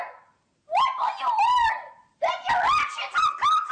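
High-pitched wavering vocal cries that slide up and down in pitch, coming in three bouts with short breaks between them.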